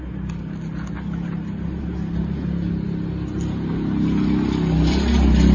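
A motor vehicle engine running, a low steady hum that grows louder over the last few seconds. A few faint clicks from handling the phone's display parts.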